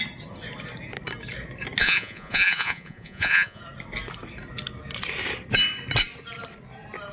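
Metal fork and spoon clinking and scraping against ceramic plates and a bowl during eating, with a handful of sharp clinks spread through.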